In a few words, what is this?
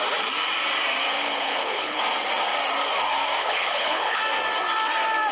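car engine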